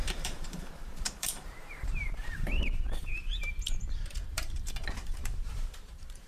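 Sharp metal clicks and knocks of tools working on a Ford Escort manual gearbox as its cover is taken off, over a low rumble that is loudest from about one and a half seconds in. A few short bird chirps come around the middle.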